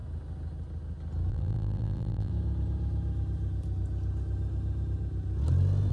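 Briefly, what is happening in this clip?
Propane-fuelled Yale forklift engine running, growing louder in two steps as it is worked.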